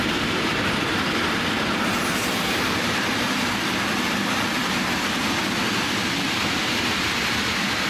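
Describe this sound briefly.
Container freight train wagons rolling past at speed, a steady rumble of steel wheels on the rails with clickety-clack over the rail joints.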